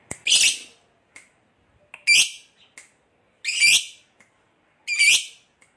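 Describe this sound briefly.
Lovebird giving a long 'ngekek'.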